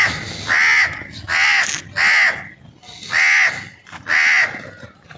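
A crow cawing: six harsh calls of about half a second each, spaced roughly a second apart.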